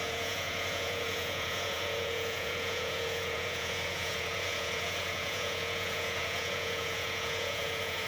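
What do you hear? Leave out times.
Massey Ferguson 385 tractor's four-cylinder diesel running steadily while its front-mounted hydraulic pruner spins its disc saw blades through tree branches.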